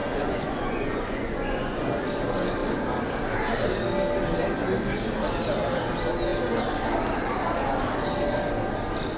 Binaural recording of a walk-around Apocalypse Tapestry exhibition at Château d'Angers.
Recorded with Soundman OKM on Sony PCM D100
France métropolitaine, France, 17 August 2019, 16:33